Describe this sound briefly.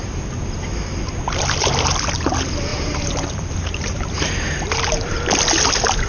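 Water splashing as a hooked striped bass thrashes at the surface and is handled at the water's edge.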